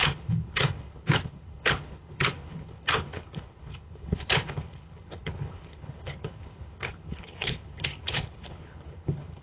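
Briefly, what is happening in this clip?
Hands working thick pink slime: a dense crackling, tearing sound.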